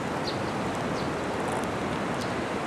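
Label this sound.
bird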